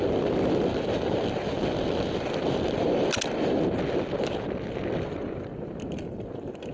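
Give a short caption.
Wind rushing over a helmet camera's microphone and knobby tyres rumbling on a dirt fire road as a Trek Session 88 downhill mountain bike rolls at speed.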